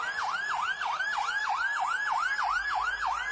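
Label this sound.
siren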